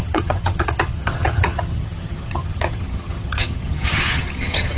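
Light, irregular clicks and taps from hands handling a laptop and its plastic packaging, with one sharper click about three and a half seconds in and a short plastic rustle just after.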